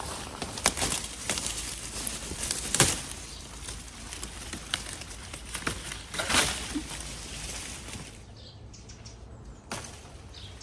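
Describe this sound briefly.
Quince tree leaves and branches rustling as the fruit is picked by hand, with a few sharp cracks.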